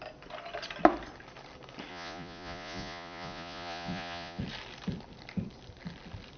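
Paper wrapper crinkling around a fried chicken sandwich as it is handled and bitten, with one short sharp sound about a second in. From about four seconds in, close-up chewing sounds come about twice a second.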